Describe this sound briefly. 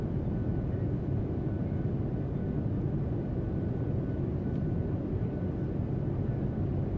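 Airplane cabin noise in flight: a steady, even low rumble of engines and airflow with a faint steady high tone above it.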